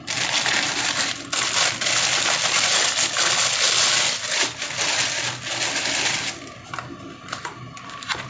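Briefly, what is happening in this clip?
Water running from a kitchen tap in spells.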